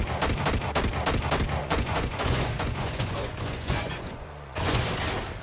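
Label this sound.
gunfire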